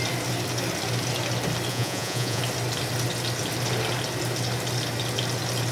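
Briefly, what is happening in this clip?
Seared chicken breasts sizzling steadily in a nonstick frying pan, a continuous hiss with fine crackles, over a steady low hum.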